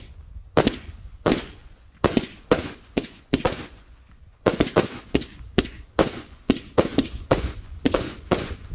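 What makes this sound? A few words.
firework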